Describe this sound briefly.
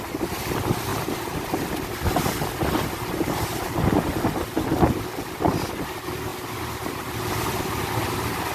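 Wind buffeting the microphone over water rushing and splashing along the hull of a boat under way at speed.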